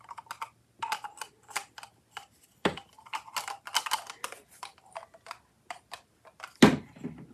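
Small toy food pieces clicking and rattling in a plastic cup and against a toy blender as they are handled. Louder knocks come about two and a half and six and a half seconds in, the second as the cup is set down on the table.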